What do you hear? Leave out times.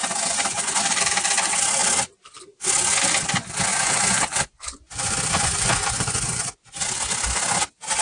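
Dry rubbing and scraping from hands working on an opened LCD television's chassis, likely while corrosion is cleaned off.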